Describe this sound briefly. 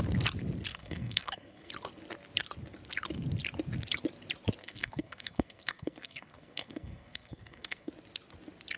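Close-miked eating of soft rice vermicelli in sweet coconut milk: wet chewing and squishing with many quick lip smacks and mouth clicks.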